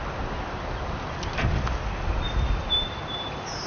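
Outdoor street ambience: a low rumble of wind on the microphone, swelling in the middle, with a small bird giving a thin, steady high whistle in the second half and a short higher chirp near the end.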